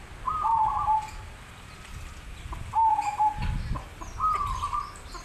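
Zebra dove (perkutut) cooing: three short stepped coo phrases, each about half a second long.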